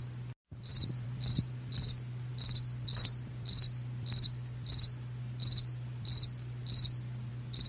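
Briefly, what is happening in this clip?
Cricket chirping.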